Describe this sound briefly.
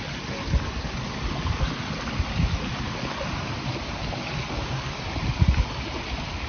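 Walking along a dirt and gravel bush track: a steady rushing hiss, with irregular low thuds of wind buffeting the microphone.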